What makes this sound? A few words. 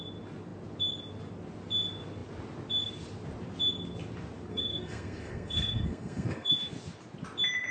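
bridge alarm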